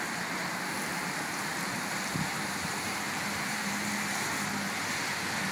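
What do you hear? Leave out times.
Steady hiss of rain together with bicycle tyres on the wet road as a stream of cyclists rides past.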